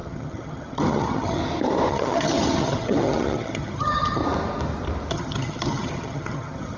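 Tennis rally on an indoor carpet court: rackets striking the ball and the ball bouncing on the carpet, about five sharp pops over two seconds, each ringing briefly in the hall.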